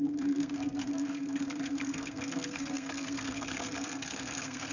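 Bicycle rolling over paving stones, the handlebar-mounted camera picking up a rapid, steady rattling clatter from the bumpy surface, over a steady low hum.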